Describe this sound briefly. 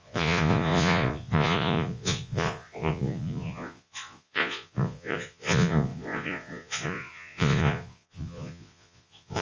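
Plastic K'nex rods and connectors clicking and knocking as a K'nex toaster model is handled and shifted on a wooden tabletop: irregular sharp knocks, some in quick clusters.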